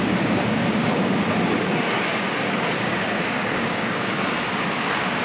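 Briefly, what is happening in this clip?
Bottle production machinery running, a loud, steady, even rushing noise with no distinct beats or tones.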